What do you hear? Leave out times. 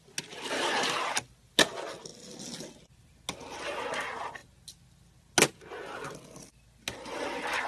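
Fingerboard runs on a ramp, over and over.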